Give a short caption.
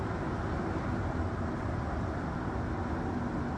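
Inside a Montreal Metro AZUR train, a rubber-tyred metro train, running at speed through a tunnel: a loud, steady rumble with a low hum held under it.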